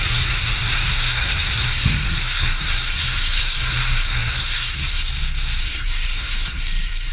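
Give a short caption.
Volvo 740/940-series car driving on a wet road: its engine running steadily under a constant rush of wind and tyre hiss.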